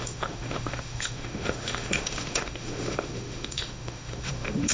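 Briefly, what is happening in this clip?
Biting into and chewing KFC fried chicken: crackly crunches of the breading with chewing between them.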